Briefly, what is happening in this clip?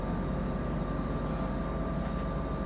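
Cabin sound of a New Flyer D60HF articulated bus on the move, with the drone of its Detroit Diesel Series 50 four-cylinder diesel and Allison B500R6 transmission.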